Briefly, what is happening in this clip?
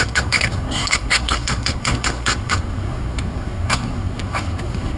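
Sharp crackling clicks as paper and kindling are being lit for a campfire.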